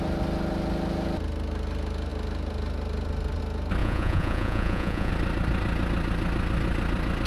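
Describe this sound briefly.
Tractor engine running steadily while its front loader is worked, with sudden jumps in its pitch and loudness several times.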